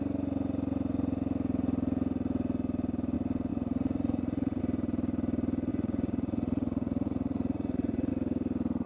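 Honda XR600R's big single-cylinder four-stroke engine running steadily under way, with a fast even thump. Near the end the higher rush thins out as the bike slows to a stop on the shoulder, and the engine keeps running.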